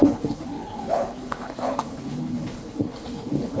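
A microphone being handled as it is passed from one person to another. There is a sharp thump about a quarter second in, then a few softer knocks, with faint voices in the background.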